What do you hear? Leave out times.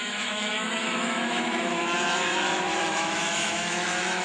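A pack of small four-cylinder touring race cars, mostly Volkswagen Gols, racing together at full throttle. Several engines are heard at once, their pitches rising and falling and overlapping.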